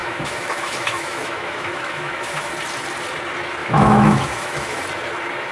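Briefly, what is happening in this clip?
Water running steadily from a sink tap as lather is rinsed off a face.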